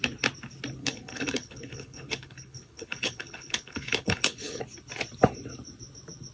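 Close-miked chewing of a mouthful of pozole: soft, irregular wet mouth clicks and small crunches, with one sharper click about halfway through. A faint, high, evenly pulsing tone runs behind.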